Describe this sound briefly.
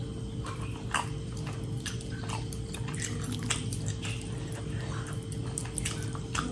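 Fingers squeezing and mixing rice with curry on a plate.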